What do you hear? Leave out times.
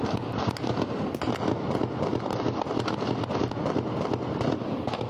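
Long volley of gunshots, many shots in rapid, uneven succession with a few louder cracks.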